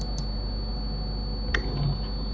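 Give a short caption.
Computer keyboard and mouse clicks, about half a dozen scattered taps.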